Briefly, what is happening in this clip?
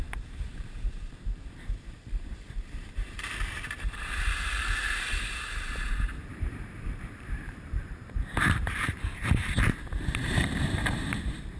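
Skis sliding and scraping over wind-crusted snow, with wind buffeting the helmet-camera's microphone as a low rumble.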